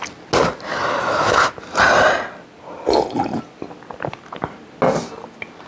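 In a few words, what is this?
slurping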